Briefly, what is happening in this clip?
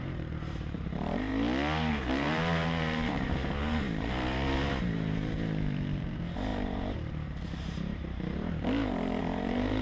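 Honda CRF250R's single-cylinder four-stroke engine revving up and down over and over as the bike is ridden hard along a dirt trail, heard up close from the rider's helmet.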